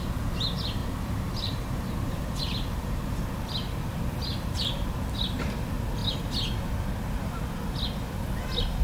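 A bird repeating short, high chirps, one or two a second, over a steady low rumble.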